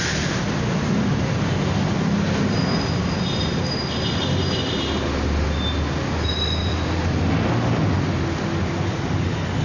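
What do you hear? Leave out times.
Steady low rumble of street traffic.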